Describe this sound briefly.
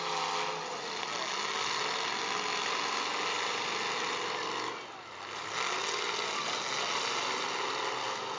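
Several demolition derby cars' engines running and revving at once, their pitch rising and falling.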